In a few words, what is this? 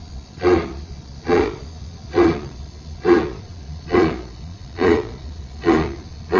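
model train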